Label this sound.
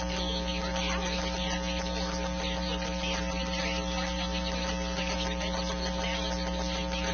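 mains hum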